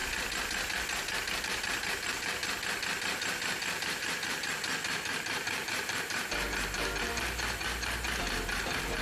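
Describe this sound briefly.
Homemade single-cylinder steam engine built from sewing-machine parts, running fast with a rapid, even beat of strokes.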